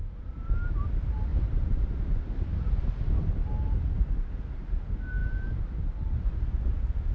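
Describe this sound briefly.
Airflow buffeting the microphone in paraglider flight.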